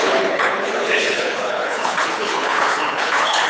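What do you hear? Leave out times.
Table tennis ball clicking off bats and the table in rallies of quick hits, with short pauses between points.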